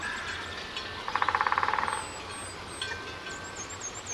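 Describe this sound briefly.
Several small birds singing.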